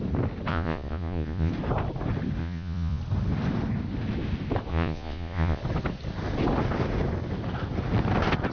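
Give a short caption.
Wind buffeting the camera microphone: a loud rumble with irregular gusts.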